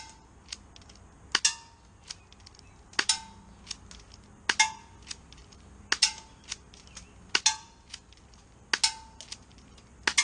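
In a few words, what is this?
airsoft pistol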